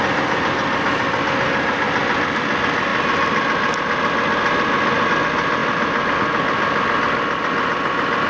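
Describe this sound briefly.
Heavy diesel semi-truck engine idling steadily, an even drone that holds the same pitch throughout.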